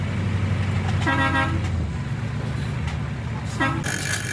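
A vehicle horn tooting: a quick triple toot about a second in, then one short toot near the end, over a steady low rumble.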